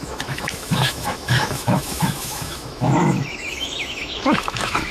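Wolves moving over the forest floor: soft footfalls and rustling in the undergrowth, with one short, low wolf vocalization about three seconds in.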